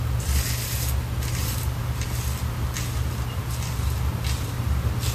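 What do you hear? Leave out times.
Blackbird double-edge safety razor scraping through stubble on the neck in a run of faint, short, irregular strokes, over a low steady hum.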